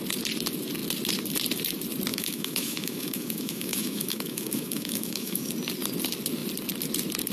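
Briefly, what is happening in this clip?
Pencil and paper being worked.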